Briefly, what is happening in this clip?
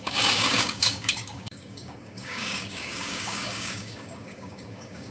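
Tap water running in two short bursts over gutted threadfin bream in a plastic colander.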